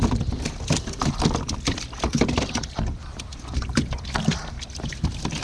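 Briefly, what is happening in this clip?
Irregular knocks and taps against a plastic fishing kayak as a fish and line are handled at its side, over a steady low rumble of wind on the microphone.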